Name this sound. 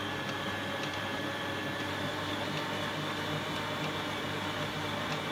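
stand mixer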